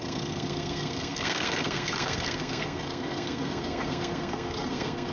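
Running sound inside a JR 115 series 1000 electric train: a steady rumble of wheels and MT54 traction motors, with a short burst of hissing noise about a second in.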